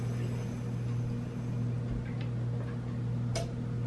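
Steady low hum with a few higher overtones, with two short, light clicks near the end.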